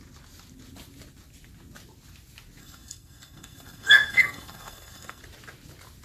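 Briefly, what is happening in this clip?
Five-week-old Airedale Terrier puppies playing.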